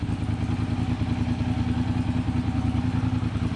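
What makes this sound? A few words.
motorcycle engine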